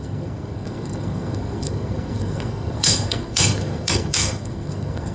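Five sharp clicks and taps of a laptop cooling fan's thin metal cover and plastic housing being handled and pressed together. They come in a quick cluster about halfway in, each with a short ringing tail.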